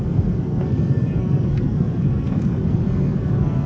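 Steady airliner cabin noise in flight: an even low rumble from the engines and airflow, with a few faint clicks.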